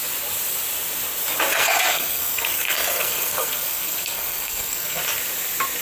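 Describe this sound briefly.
A metal ladle stirs apple snails in a pot of simmering coconut milk: a steady bubbling hiss, with clinks and scrapes of the ladle and shells against the pot.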